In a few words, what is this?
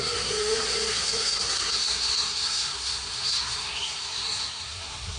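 engine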